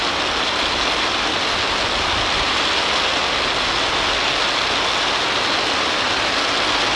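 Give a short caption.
A long G scale model freight train's cars rolling past on the track: a steady, dense clatter of many wheels, almost a hiss.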